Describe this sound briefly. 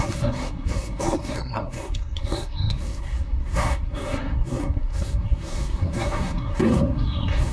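Aerosol spray-paint can hissing in many short, irregular bursts as the bare metal edge of a freshly cut hole is painted.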